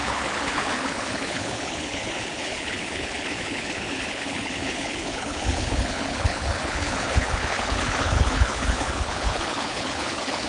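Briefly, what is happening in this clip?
Small woodland stream running over rocks, a steady rush of water.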